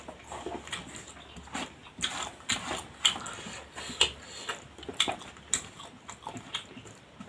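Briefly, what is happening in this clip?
Close-up eating by hand: fingers scraping and pressing rice against a steel plate, mixed with wet lip smacks and chewing. Many short clicks and smacks come at irregular intervals.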